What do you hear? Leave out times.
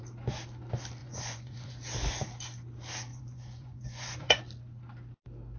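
Plastic spoon stirring sticky shredded coconut in a stainless steel bowl.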